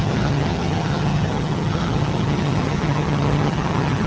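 Sealegs amphibious boat's engine running steadily as the boat drives itself backward off its trailer on its wheels.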